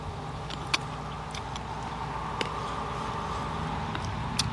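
A steady low engine-like hum with a few sharp clicks, the loudest about a second in and another near the end.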